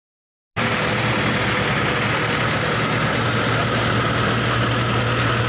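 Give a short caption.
Road traffic with a steady low engine hum.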